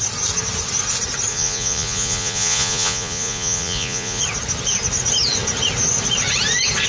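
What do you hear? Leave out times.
Savanna ambience: insects trilling steadily.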